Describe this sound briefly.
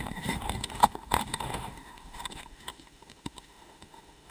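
Underwater knocks and scrapes as a speargun shaft grinds against rock while a speared grouper is worked out of its hole, heard through the camera's housing.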